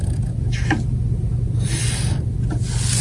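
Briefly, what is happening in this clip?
Felt-tip marker drawn along a plastic ruler on paper.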